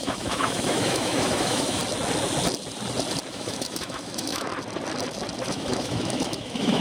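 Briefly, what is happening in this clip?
Steady wind rushing over the microphone of a camera mounted on a road bike's handlebars while riding at race pace.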